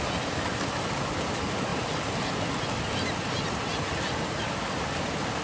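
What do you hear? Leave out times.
Turbulent white water rushing and churning in a steady roar-free wash of noise, even throughout with no distinct splashes standing out.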